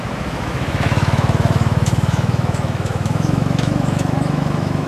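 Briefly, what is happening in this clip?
A motor vehicle passing on the road.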